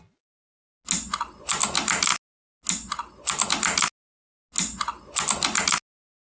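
Computer keyboard typing: three short bursts of rapid key clicks, each about a second long.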